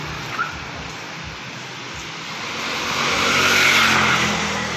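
A road vehicle passing by, its engine and tyre noise growing louder to a peak about four seconds in, then fading.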